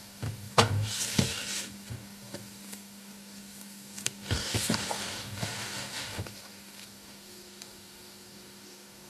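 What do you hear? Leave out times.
Handling noises at a glass vivarium: two bouts of knocks, clicks and rubbing against glass.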